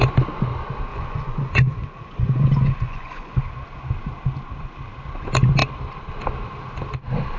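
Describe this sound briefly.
Small fishing boat at sea: water sloshing and gurgling against the hull over a steady low hum, with a few sharp knocks.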